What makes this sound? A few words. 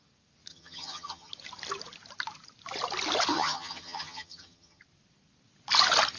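water splashing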